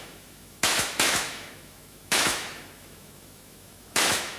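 Pistol shots from .22 free pistols on a covered shooting range, fired at irregular intervals. There are four sharp cracks, two of them close together about half a second in, and each crack has a short echoing tail.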